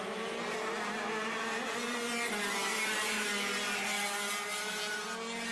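Several racing kart engines running at high revs at once as a pack of karts goes by, their overlapping pitches rising and falling as the drivers lift off and accelerate through the corners.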